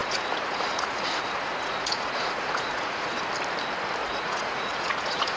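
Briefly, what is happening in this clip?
Mountain lions drinking at a watering hole.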